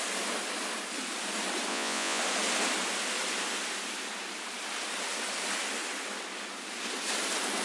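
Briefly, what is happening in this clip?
Small waves washing onto a sandy beach.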